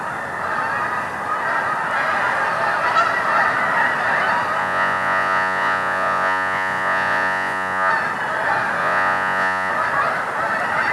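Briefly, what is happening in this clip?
A dense, unbroken chorus of many animals calling at once, short overlapping honking calls with no break.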